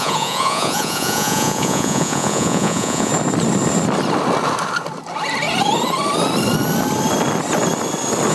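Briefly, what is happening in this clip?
Electric RC truck's motor and gears whining, heard from on board the truck. The whine rises in pitch again and again as the truck accelerates, over a steady rush of tyres on asphalt.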